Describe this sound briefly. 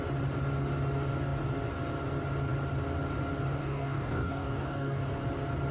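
Suzuki 200 outboard motor running steadily at speed, with the rush of water from the boat's wake.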